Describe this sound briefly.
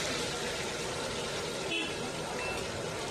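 Battered eggplant slices (beguni) deep-frying in hot oil in a karahi, a steady sizzle as they are turned with a metal spatula.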